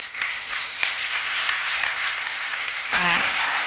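Audience applauding, dying down near the end, with a brief voice heard over it about three seconds in.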